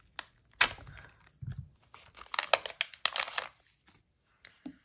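Clear plastic bag being slit open with a knife and crinkled, a scatter of sharp crackles and clicks with a dense run of crinkling in the middle.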